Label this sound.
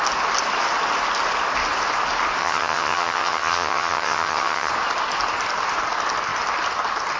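applause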